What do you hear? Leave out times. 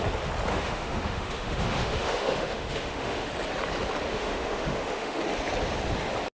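Small sea waves washing and splashing against shoreline rocks, with wind buffeting the microphone.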